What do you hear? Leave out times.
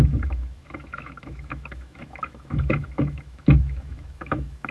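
Choppy sea water slapping and knocking against a plastic fishing kayak's hull.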